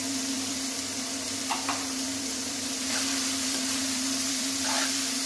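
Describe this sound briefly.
Chicken and shredded vegetables sizzling in a metal wok while a slotted steel spatula stirs them, scraping and clinking against the pan now and then, over a steady low hum.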